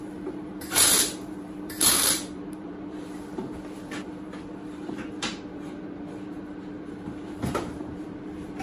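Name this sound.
MIG welder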